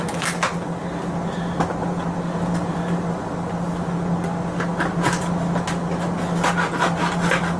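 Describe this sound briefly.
Knife blade cutting and prying at the tape and seams of a cardboard scope box, with scattered clicks, scrapes and rustles of the cardboard being handled, over a steady low hum.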